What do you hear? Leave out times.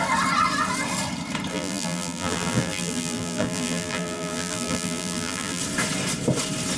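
Wet squishing and plastic rustling of hands working minced meat into sausage casings and handling the filled casings, with two sharp clicks.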